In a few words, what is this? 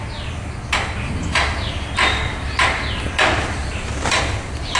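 bird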